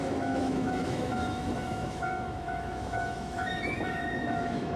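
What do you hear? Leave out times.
Japanese level-crossing warning bell ringing steadily in a repeating pulse while electric trains cross. A white Yamatoji Rapid train rumbles through with a whine that falls in pitch.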